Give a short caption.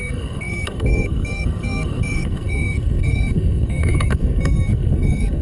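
Wind rushing over the microphone in flight, with a paragliding variometer beeping in short, evenly spaced high beeps. The steady beeping is the vario signalling that the glider is climbing in lift.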